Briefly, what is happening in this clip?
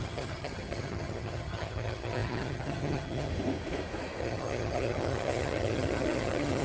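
Freight cars of a Canadian National manifest train rolling steadily past on the track: a continuous din of steel wheels on rail, strongest in the low end, with scattered clicks.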